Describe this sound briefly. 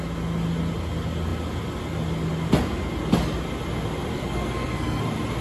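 Taiwan Railway EMU3000 electric multiple unit pulling out and accelerating past.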